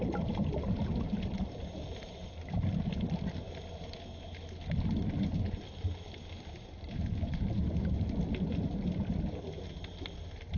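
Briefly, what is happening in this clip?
A diver's breathing heard underwater.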